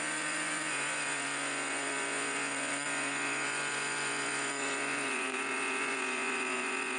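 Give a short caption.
Irvine 25 Mk II glow-plug model aero engine with a 9x6 propeller, electric-started from stone cold.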